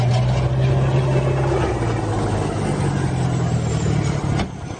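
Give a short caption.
Engine of a tracked amphibious all-terrain vehicle running steadily under load.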